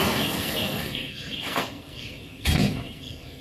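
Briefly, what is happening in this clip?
Knocks and scrapes of a packed Smittybilt Overlander rooftop tent being tipped up and shoved against a pickup's tailgate and roof rack.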